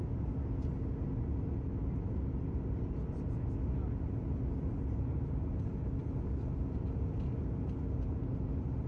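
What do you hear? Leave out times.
Steady cabin noise inside a Boeing 737 MAX 9 on its descent, heard from a window seat over the wing: a loud, even low rumble of the CFM LEAP-1B engines and airflow, with a steady hum running through it.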